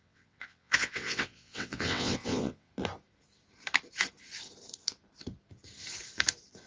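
A square sheet of origami paper rustling and crinkling in short spells as it is folded in half and the crease pressed flat, with a few sharp crackles.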